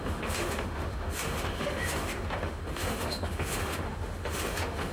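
Hand-turned chaff cutter chopping green fodder: irregular clicks and rattles from the blades and gearing as the flywheel is turned.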